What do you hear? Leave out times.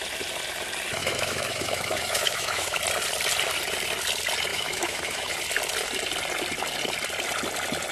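Tap water running steadily into a basin to wash vegetables.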